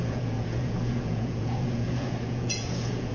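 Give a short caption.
Steady low mechanical hum over even background noise.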